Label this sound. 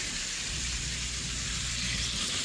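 frying pan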